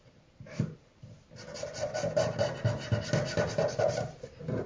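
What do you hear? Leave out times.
Pen drawing quick zigzag strokes on a paper card on a wooden table.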